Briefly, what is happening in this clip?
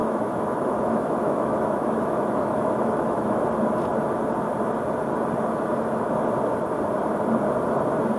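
Steady tyre and road noise with engine hum from a car driving on a rural road, heard inside the cabin.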